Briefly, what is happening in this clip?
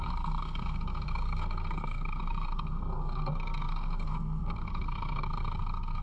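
A rigid inflatable boat's engine running at a steady speed, heard from on board as a constant hum with a steady pitch.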